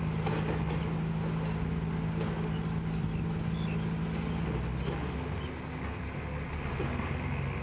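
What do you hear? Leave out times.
Isuzu six-wheel dump truck's diesel engine.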